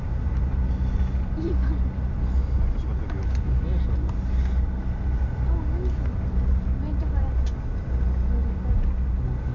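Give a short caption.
Cabin noise of a Bombardier CRJ1000 taxiing: a steady low rumble and hum from its engines at taxi power, heard from inside the cabin.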